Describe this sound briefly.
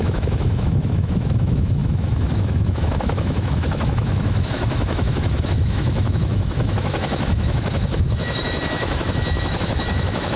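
Boeing CH-47 Chinook tandem-rotor helicopter flying low overhead and descending to land, its two rotors beating steadily.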